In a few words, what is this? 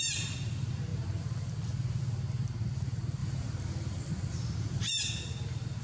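animal call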